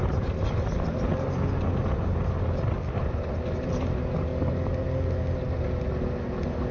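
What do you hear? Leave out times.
Off-road buggy's engine running hard while driving across sand dunes, a dense low drone.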